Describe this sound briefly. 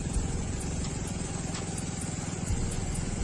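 Motorcycle engine running steadily while the bike rides along, with wind and road noise on the microphone.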